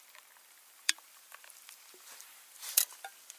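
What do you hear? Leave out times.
Food sizzling over a camp stove.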